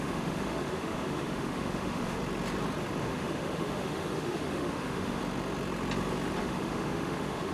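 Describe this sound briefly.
A JCB backhoe loader's diesel engine running steadily while the backhoe digs soil, with a few brief knocks.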